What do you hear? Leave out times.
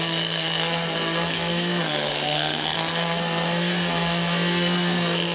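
Two-stroke petrol chainsaw running at high revs, its pitch wavering up and down under load as it saws through a log.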